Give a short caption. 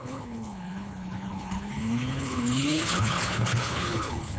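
RB25 straight-six of a Nissan S14 drift car revving up and down over and over as it drifts, with the rear tyres skidding and squealing.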